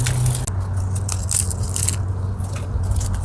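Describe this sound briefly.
Dry dead amaryllis leaves crackling and crunching as a hand pulls them out of a pot of gravelly potting mix, a run of small, irregular crackles. A steady low hum runs underneath.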